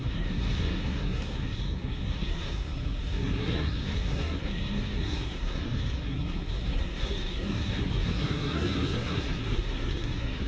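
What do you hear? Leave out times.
Wind rushing over the camera's microphone with skis scraping across packed snow on a downhill run.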